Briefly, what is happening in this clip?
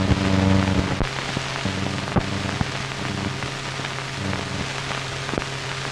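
Hiss and crackle from an old optical film soundtrack running over blank leader, with scattered sharp clicks and pops and a steady low hum underneath.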